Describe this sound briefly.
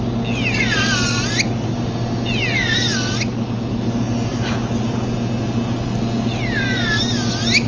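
Electric nail drill grinding gel off fingernails in over a dozen short passes. Each pass is a high whine that drops in pitch as the bit bites into the nail and rises again as it lifts off, with a steady low hum between passes.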